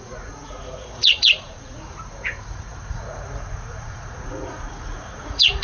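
Black-headed bulbul calling: a sharp two-note call, each note sliding downward, about a second in and again near the end, with a faint single note in between.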